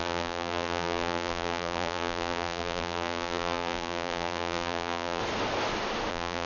After two soggy days hiking, this shelter was so welcome.
Recorded on LOM Mikro USI's and Sony PCM-A10.